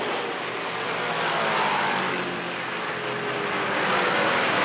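Racing stock car V8 engines running at full speed on the track. The engine note sweeps in pitch as cars go by and grows louder near the end.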